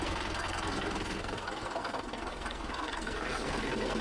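Mahindra Yuvo Tech 585 tractor's diesel engine idling steadily, dipping slightly in level midway and picking up again toward the end.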